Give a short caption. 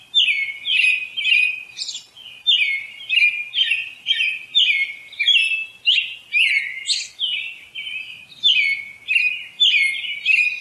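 Felt-tip marker tip tapping quick dots onto paper.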